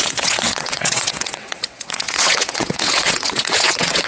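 Foil wrapper of a Yu-Gi-Oh! Gold Series booster pack crinkling and tearing as it is pulled open by hand, dipping briefly about halfway through.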